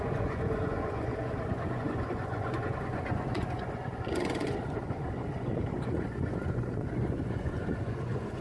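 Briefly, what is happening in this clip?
Small motorboat's engine idling with a steady hum, over a wash of wind and water noise.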